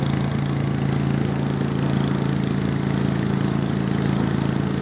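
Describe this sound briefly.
Small motorboat's engine running steadily at cruising speed, with the rush of water along the hull.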